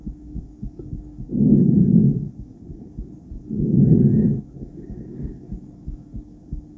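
A human heartbeat heard through a stethoscope on the chest: a train of soft, dull thuds. About a second in and again about two seconds later it is drowned by a loud breath rushing past the stethoscope, which sits in a poor spot for the heart.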